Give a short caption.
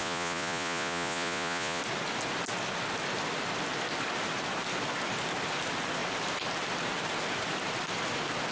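Steady rain falling, an even hiss with a few sharp ticks of single drops.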